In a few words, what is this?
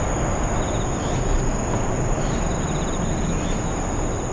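jet aircraft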